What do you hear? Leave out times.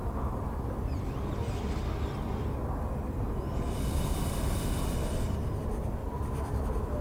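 Writing on paper.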